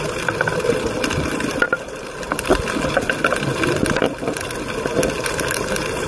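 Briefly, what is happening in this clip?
Underwater ambience picked up through a camera housing.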